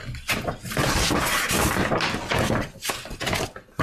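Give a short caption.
A large glossy paper poster rustling and crackling as it is folded up and handled.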